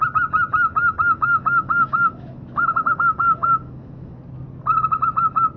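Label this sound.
zebra dove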